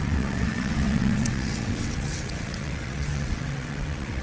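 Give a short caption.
Low, steady background rumble with a few faint clicks.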